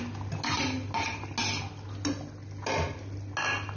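A metal spoon scraping spice paste off a plastic bowl and knocking against the rim of an aluminium cooking pot, then stirring the broth: a series of sharp, irregular clinks and knocks.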